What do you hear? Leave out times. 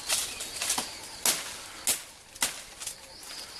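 Insects droning steadily at a high pitch.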